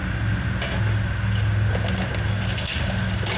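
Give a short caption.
John Deere compact excavator's diesel engine running steadily while it tears down a mobile home, with repeated sharp cracks and crunches of splintering wood and debris throughout.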